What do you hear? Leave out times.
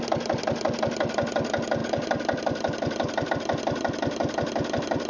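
Old single-cylinder diesel stationary engine with a large flywheel, hand-crank started: it fires in separate sharp beats that come quicker and quicker.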